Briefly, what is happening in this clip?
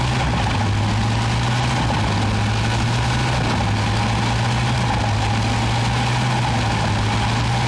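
A large tractor-powered wood chipper running loud and steady with a deep hum.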